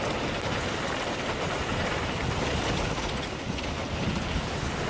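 Mountain bike rolling fast down a dirt downhill trail: a steady rumble of tyres and bike, with wind buffeting the camera microphone and a few light knocks.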